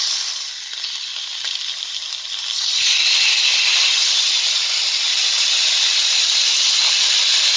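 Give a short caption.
Steak searing in a hot nonstick frying pan: a steady, high-pitched sizzle.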